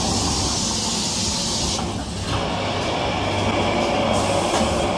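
Automated tissue-paper packing line running: a steady mechanical din of motors and conveyors, with a loud hiss for about the first two seconds.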